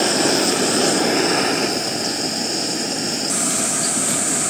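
Portable canister gas stove burner running with a steady roar under a pot of boiling water, while cicadas drone in a steady high buzz that shifts pitch about three and a half seconds in.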